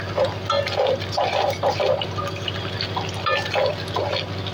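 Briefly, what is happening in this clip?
Thick pumpkin-and-jaggery chutney simmering in a kadai: soft, irregular pops and plops as bubbles burst through the sauce, over a low steady hum.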